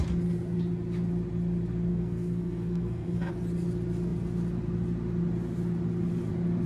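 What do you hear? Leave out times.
Toronto Rocket subway train pulling out of a station, heard from inside the car: a steady motor hum.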